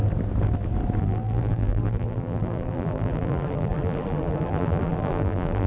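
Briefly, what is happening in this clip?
Caterham Seven Supersport's Ford Sigma four-cylinder engine running hard in a race, its revs rising and falling with the throttle and gear changes, with wind buffeting the microphone in the open cockpit.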